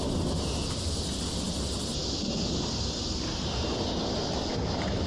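A steady, high-pitched chorus of insects, with a low rumble underneath.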